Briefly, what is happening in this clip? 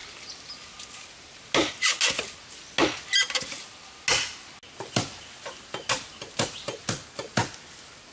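A blade chopping into wood.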